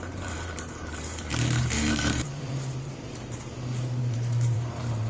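Small 12 V DC motor, salvaged from a car CD drive, spinning the disc of a homemade gyroscope: a steady low hum that steps up and down in pitch a few times, with light rattling and scraping from the wobbling spring-mounted assembly.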